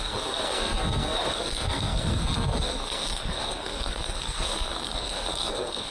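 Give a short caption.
Wind buffeting the microphone in uneven low gusts, with dry prairie grass brushing and rustling against someone walking through it.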